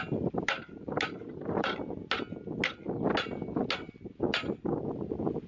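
A restored antique carpenter's hatchet chopping into the edge of a pine board: nine quick, sharp strikes, about two a second, as a notch is cut in a cut test of the freshly sharpened edge.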